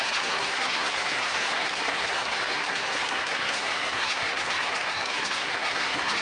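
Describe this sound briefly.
Arena crowd applauding the ceremonial puck drop.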